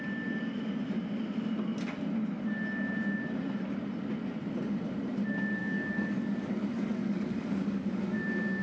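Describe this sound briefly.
Rhaetian Railway electric train in a station giving a steady low hum and rumble.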